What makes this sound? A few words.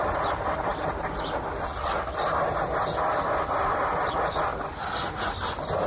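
hose spray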